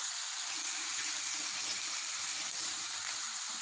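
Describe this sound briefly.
Batter-coated okra strips deep-frying in hot oil over a high flame: a steady bubbling sizzle, with an occasional sharp tick.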